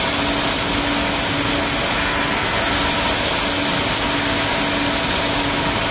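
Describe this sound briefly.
Thermal cutting torch on a Kaltenbach WBZ 1500 plate profiling machine cutting through steel plate: a steady, loud hiss with a constant hum underneath.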